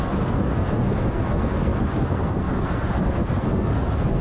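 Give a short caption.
Steady loud wind rush buffeting the microphone of a moving motorcycle, with the motorcycle's running underneath.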